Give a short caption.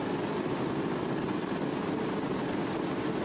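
Giant wooden noria waterwheel turning, with a steady rush of water pouring and splashing off its paddles.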